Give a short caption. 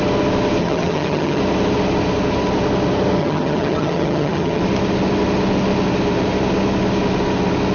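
1994 TMC RTS transit bus's Detroit Diesel Series 50 diesel engine running at a steady, loud drone, with no change in pitch.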